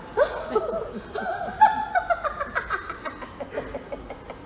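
A woman laughing in quick, high-pitched pulses, about five a second.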